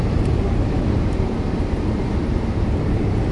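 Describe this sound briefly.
Steady road and engine noise inside a car's cabin at highway speed.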